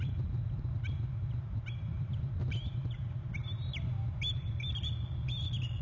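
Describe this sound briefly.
Bald eagle calling.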